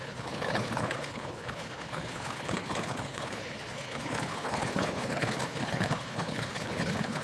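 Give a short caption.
Battery-powered ride-on toy vehicles running over a dirt track: a toy Harley-Davidson motorcycle and a kids' ATV.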